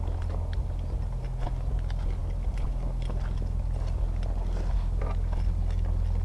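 A small engine running steadily, with scattered light clicks and crackles over its hum.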